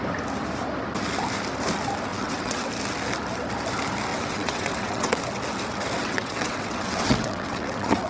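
Clear plastic packaging crinkling and rustling as it is handled, with a couple of sharper crackles near the end, over a steady background noise.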